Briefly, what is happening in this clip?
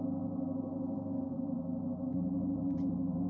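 Large planetary gongs (Sun, Full Moon and Earth) played as a gong bath.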